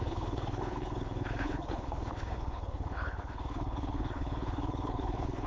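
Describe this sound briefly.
Motorcycle engine running steadily while riding along a rough dirt track, with a constant low rumble and no change in pace.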